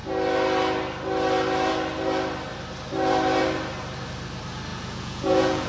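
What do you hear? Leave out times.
Diesel locomotive air horn sounding a horn salute: a long series of short and long chord blasts.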